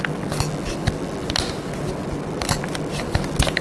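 A few scattered single key clicks from the EPOMAKER Brick 87 mechanical keyboard, irregular and unhurried, with one louder clack about one and a half seconds in and a quick cluster of clicks near the end.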